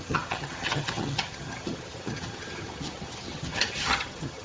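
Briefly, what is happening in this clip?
A rough collie's footsteps as it walks over sheets laid on a tiled floor: scattered soft pats and claw clicks at an uneven pace.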